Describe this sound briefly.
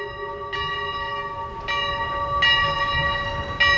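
Steam whistle of the Leviathan 4-4-0 steam locomotive, sounding several tones at once.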